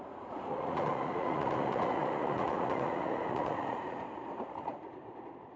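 A JR Shikoku 2000-series diesel railcar passing through the station at speed without stopping. There is a rising rush of running noise with a run of sharp wheel clacks over the rail joints as the cars go by, and the noise fades away in the last couple of seconds as the train recedes.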